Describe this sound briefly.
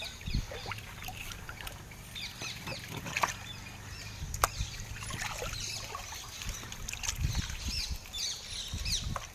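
Water splashing and sloshing around a fish caught in a gill net as it is handled and worked free by hand in shallow water, with scattered small knocks.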